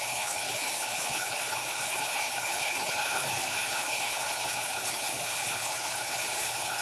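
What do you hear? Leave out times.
Belt-driven electric dough roller (dough sheeter) running steadily, a constant mechanical hum and whine from its motor, belt and rollers as dough is passed through.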